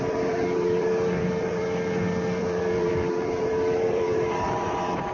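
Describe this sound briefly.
Yamaha 150 hp V6 two-stroke outboard (OX66 saltwater series) running at cruising speed, over a rush of wind and water.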